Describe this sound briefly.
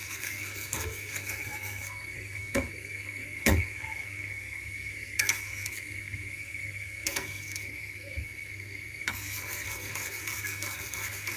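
Wire whisk stirring thick milk pudding cream in a stainless steel pot: a continuous scraping swish with scattered sharp clinks as the whisk strikes the pot. The cream is being cooked and whisked as it thickens and comes up to a bubble.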